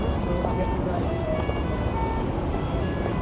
Downtown Halifax, Halifax, NS, Canada - Traffic light tunes
Halifax traffic lights play tunes when they are green for pedestrians to cross. You hear them at many street corners in the center of town.
October 2015